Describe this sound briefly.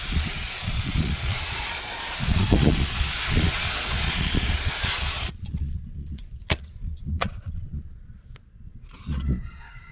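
Compressed-air paint spray gun hissing steadily as it sprays.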